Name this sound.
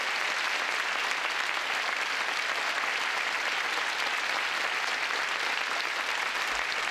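audience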